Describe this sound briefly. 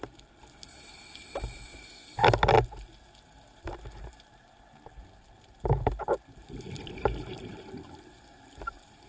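Scuba diver breathing through a regulator, heard underwater: short high hisses on each inhalation alternating with longer muffled bubbling rumbles on each exhalation.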